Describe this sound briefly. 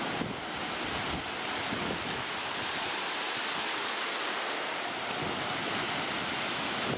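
Ocean surf breaking and washing through the shallows: a steady, dense rush of foaming water.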